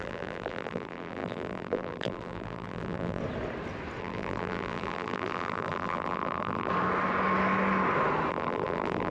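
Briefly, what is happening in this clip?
Road and wind noise of a bicycle ride, picked up by a handlebar-mounted camera, rising and falling as car traffic passes.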